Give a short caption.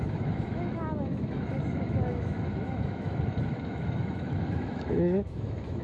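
Motorcycle riding along at a steady pace, its engine and road noise mixed with wind rushing over the microphone.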